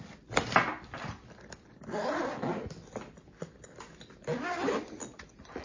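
Zipper on the back compartment of a Veto Pro Pac Tech Pac tool backpack being pulled open in several strokes, with knocks and rustling as the nylon bag is handled.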